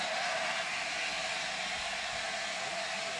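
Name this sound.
steam locomotive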